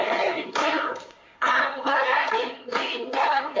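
A small group of people clapping, with excited voices calling out and cheering over it; there is a short lull a little over a second in before the clapping and voices pick up again.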